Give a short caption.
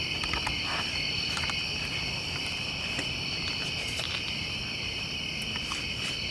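A steady chorus of night insects, trilling without a break, with a few faint clicks and ticks now and then.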